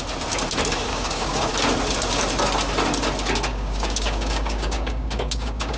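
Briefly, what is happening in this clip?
Heavy storm rain beating on a vehicle's windshield in dense, irregular sharp ticks over a steady low engine and road drone, heard from inside the cab.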